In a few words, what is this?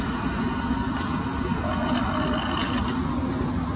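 background noise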